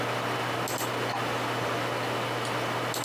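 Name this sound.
computer mouse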